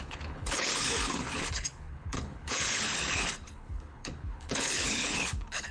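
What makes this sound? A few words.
power driver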